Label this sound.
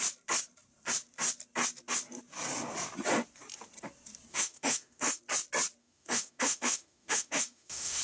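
stapler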